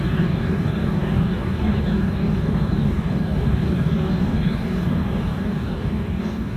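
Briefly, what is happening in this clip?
Airbus A330-200F freighter's jet engines running as it rolls out down the runway after touchdown, a steady noise with a faint whine that falls slowly in pitch as the aircraft moves away.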